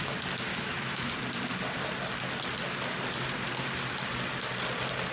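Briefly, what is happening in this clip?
Model train running on the layout track: a steady rolling hiss dotted with many small clicks from the wheels over the rails and joints, over a low, steady motor hum.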